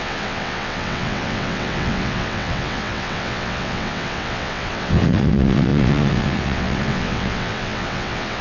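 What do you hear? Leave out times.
Heavy rain pouring steadily.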